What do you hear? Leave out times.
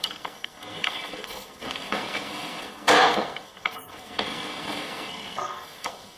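Sewer inspection camera being worked through a drain line: irregular clicking, rattling and scraping.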